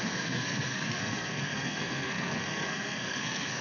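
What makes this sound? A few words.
water tap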